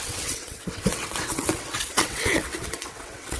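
Corrugated cardboard box being torn open by hand: irregular ripping, crinkling and scraping of packing tape and cardboard flaps, with the loudest tear about a third of half a second in.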